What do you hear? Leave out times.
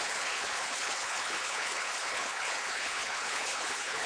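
Audience applauding: many hands clapping in a dense, loud, steady patter.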